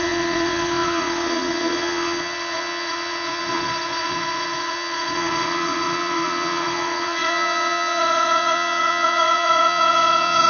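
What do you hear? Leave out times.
Stepcraft 840 CNC router running, its spindle motor whining steadily while the cutter mills a bassoon reed blank.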